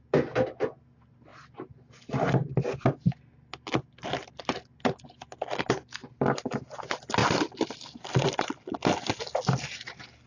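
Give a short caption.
Hands opening a 2014-15 Upper Deck The Cup box: irregular scraping, crackling and tearing of the packaging, with sharp clicks, in bursts with short pauses.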